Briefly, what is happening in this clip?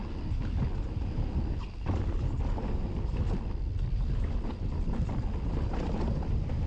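Wind rushing over the microphone as a steady, loud rumble, broken by frequent short knocks and rattles.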